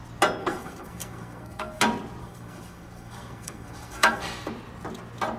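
Irregular sharp clicks and knocks as a metal-can air-conditioner run capacitor, its wire terminals still attached, is handled and pushed back into its mounting on the sheet-metal chassis after testing good.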